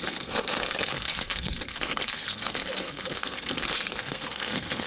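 Plastic snack packet crinkling and crackling as it is handled, an irregular run of fine crackles throughout.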